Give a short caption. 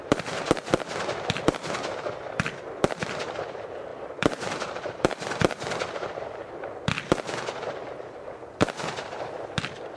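Aerial fireworks bursting in rapid succession.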